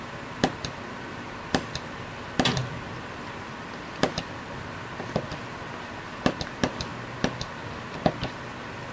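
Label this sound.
button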